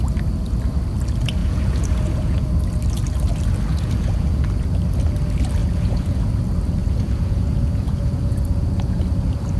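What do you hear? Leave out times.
Small lake waves lapping and trickling among shoreline rocks.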